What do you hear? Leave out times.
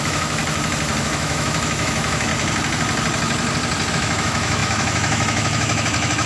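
Steeltrac 18 compact tractor's engine running steadily, hitched to a thresher.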